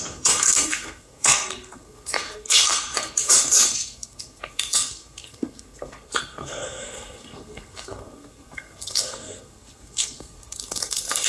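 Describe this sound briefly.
A person eating.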